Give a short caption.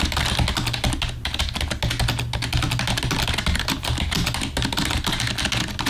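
Typing on a SteelSeries Apex 3 membrane (rubber-dome) gaming keyboard, an incredibly quiet, muted keystroke sound. It starts with a few separate key presses.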